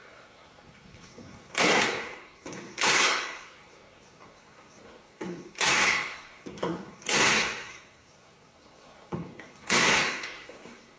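Staple gun firing five times into fabric against a wall, each shot a sharp snap that dies away quickly, spaced one to two and a half seconds apart, with faint clicks between.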